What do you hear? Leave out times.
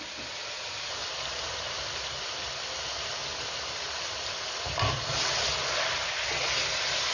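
Oil sizzling steadily in a karahi as raw bone-in chicken pieces fry and give off their water.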